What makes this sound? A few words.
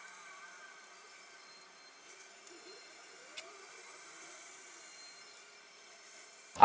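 room tone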